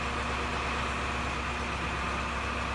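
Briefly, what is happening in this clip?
Diesel engine of an XD926G wheel loader running steadily under load as it lifts and carries a stack of lumber on its forks.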